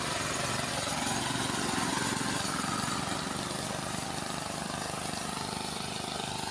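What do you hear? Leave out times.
Walk-behind power tillers' diesel engines running steadily under load while tilling between sugarcane rows, with a fast, even engine beat. Voices can be heard in the background.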